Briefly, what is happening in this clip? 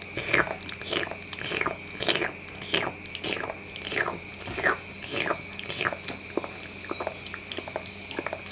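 Close-miked ASMR mouth sounds.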